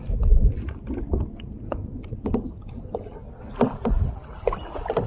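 Irregular knocks and clicks on a fishing kayak, with water lapping against the hull.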